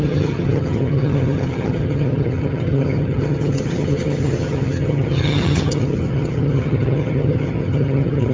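Gel pen tip scratching lightly on black card, over a steady low hum. A short rustle of card about five seconds in.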